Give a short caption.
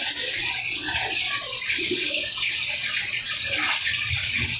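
Whirlpool LSP780GP top-load washing machine draining its tub on the spin-dry cycle.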